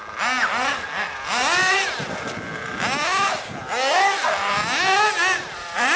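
Small two-stroke nitro glow engine of an RC buggy revving hard, its high-pitched whine rising and falling about once a second as the throttle is blipped.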